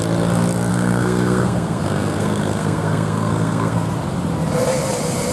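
Motorcycle and scooter engines running and pulling away close by. Their engine tones shift about one and a half seconds in, and a hiss comes in near the end.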